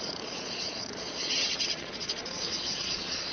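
Spinning reel being cranked to retrieve a small trout spoon, a steady high-pitched whirr that grows louder for about half a second near the middle.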